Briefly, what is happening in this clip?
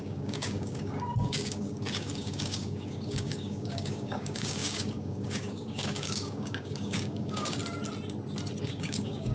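Chef's knife slicing through a peeled pineapple on a wooden cutting board: faint, repeated crunching cuts through the fruit, with a few sharper knocks of the blade on the board.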